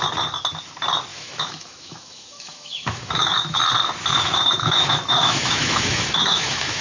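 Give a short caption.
Empty glass beer bottles clinking inside cardboard cases as the cases are carried and set down on the metal cargo bed of an electric tricycle, with knocks, thuds and cardboard scraping.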